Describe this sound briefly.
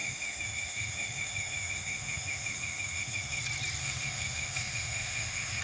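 Steady chorus of night insects, a fine rapid trilling at several high pitches.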